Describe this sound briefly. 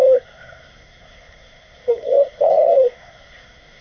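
Spotted dove cooing.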